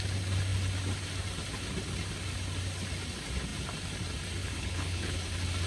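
Water running down a stone water-wall fountain into a pool, a steady splashing hiss, under a steady low hum that is the loudest sound.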